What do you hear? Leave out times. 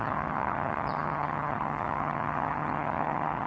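Steady outdoor background noise, with a small bird's short high chirps several times.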